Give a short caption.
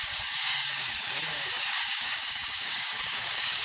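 Oxy-fuel cutting torch hissing steadily as it burns through a steel bar.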